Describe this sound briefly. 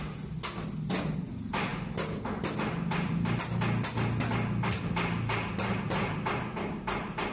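Hammer blows on sheet metal in a truck-body workshop: a few scattered knocks.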